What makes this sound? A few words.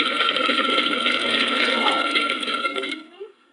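sewing machine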